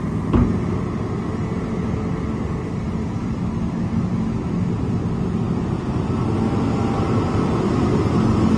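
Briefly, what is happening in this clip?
Large hydraulic mining shovel's diesel engine and hydraulics running steadily under load as it digs rock and swings to load a haul truck.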